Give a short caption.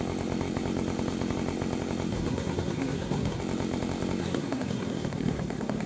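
A Dolpima BK-3A two-stroke chainsaw engine idling steadily on the ground while its carburettor is adjusted with a screwdriver.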